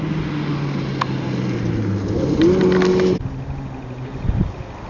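Volvo 240 rally car's engine running hard on gravel, its note sinking, then revving up sharply about two and a half seconds in. The sound cuts off suddenly a little later and gives way to a quieter engine note.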